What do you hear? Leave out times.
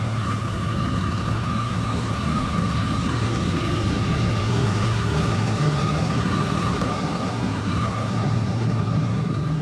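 John Deere utility tractor's diesel engine running steadily under load, with a steady high whine over it.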